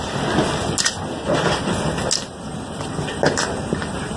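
A kitten batting a small ball around on a hard floor: a handful of scattered light taps and clicks, the sharpest about three seconds in.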